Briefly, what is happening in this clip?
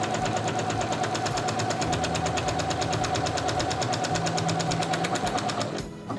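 Singer Quantum Stylist 9960 computerised sewing machine stitching a one-step automatic buttonhole: a steady motor whine with rapid, even needle strokes.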